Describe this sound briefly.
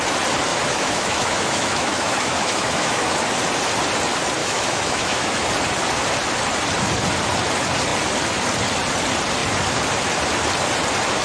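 Heavy rain pouring steadily: a dense, even hiss of falling drops with no change in strength.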